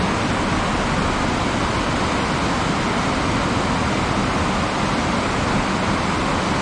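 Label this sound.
waterfall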